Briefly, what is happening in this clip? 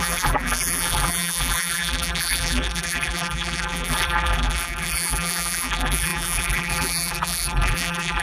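Spinning reel being cranked on a lure retrieve.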